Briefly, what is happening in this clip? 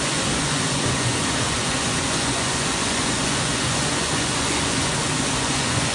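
Steady roaring hiss of gas brazing torches burning in a robotic brazing cell, with a steady machine hum underneath.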